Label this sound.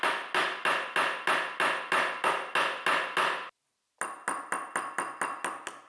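hammer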